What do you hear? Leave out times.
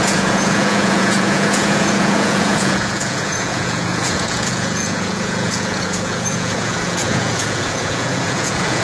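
Automatic alcohol prep pad packaging machine running: a steady mechanical hum with regular light ticking from its moving parts.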